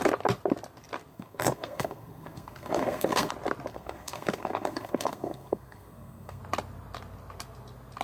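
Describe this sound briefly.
Plastic figure packaging crinkling and crackling in irregular bursts, with sharp clicks, as small accessory hands are worked out of a tight plastic tray.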